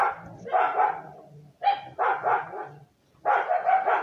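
A dog barking repeatedly, short barks about once a second.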